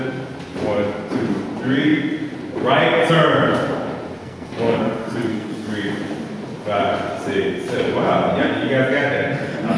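A man's voice calling out in short phrases about a second apart, with a brief pause near the middle.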